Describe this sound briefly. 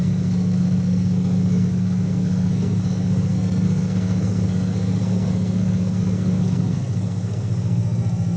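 Steady drone of a road vehicle's engine, heard from a vehicle following a loaded logging truck along a winding road.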